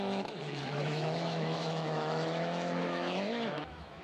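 Turbocharged four-cylinder World Rally Car engine held at high revs as the car slides through a snowy corner. The revs drop briefly about half a second in, then hold and climb slowly. Near the end there is a short blip, then the engine note falls away sharply as the car lifts off and moves away.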